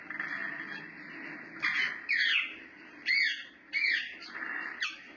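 African grey parrots calling: from about one and a half seconds in, a run of short whistles and squawks, several gliding down in pitch, over a steady background hum.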